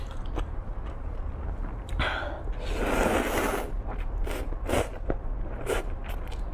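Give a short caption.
Close-miked eating.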